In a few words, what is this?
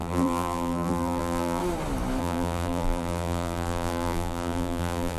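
motorcycle engine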